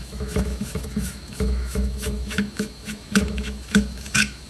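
Screwdriver turning a rusted screw out of the metal back cover of a PA horn driver unit: a run of faint, irregular clicks and scrapes, louder about three to four seconds in.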